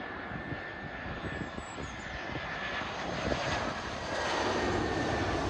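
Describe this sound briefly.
Aer Lingus Airbus A320-family jet airliner on final approach with landing gear down.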